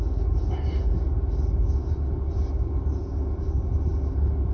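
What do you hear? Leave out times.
Steady low rumble with a faint steady hum above it; no speech.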